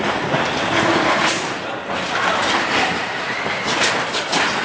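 Matterhorn Bobsleds roller coaster car running along its tubular steel track, heard from inside the sled: a steady rumble from the wheels, with sharp rattles and clacks, several of them together near the end.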